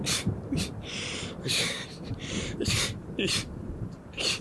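A person crying: ragged, gasping breaths and sniffles, about eight short bursts, with a few whimpers.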